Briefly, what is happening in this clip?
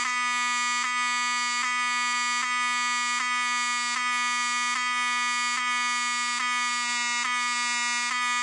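Wheelock 7001T-24 fire alarm horn/strobe (Wheelock 34T horn) sounding a continuous loud horn tone.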